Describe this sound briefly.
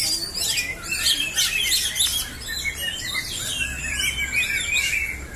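Many caged cucak hijau (greater green leafbirds) singing at once in a contest, a dense chorus of overlapping high chirps, warbles and fast trills.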